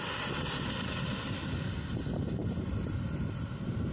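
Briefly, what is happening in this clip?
Model jet turbine in a radio-controlled BAE Hawk running as the model taxis, its high whine rising and falling in pitch with the throttle over a steady rush of exhaust noise.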